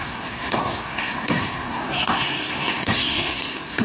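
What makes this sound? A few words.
pole pounding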